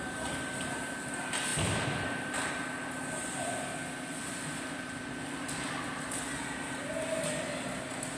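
Ice rink ambience during a youth hockey game: a steady hum under the scrape and hiss of skates, with one sharp thud about one and a half seconds in.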